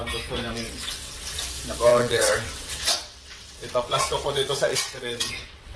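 Pork skin frying in hot oil in a wok, with a metal ladle clinking and scraping against the pan as the pieces are stirred. Bits of voice, perhaps laughter, come and go over it, the loudest about one and a half seconds in.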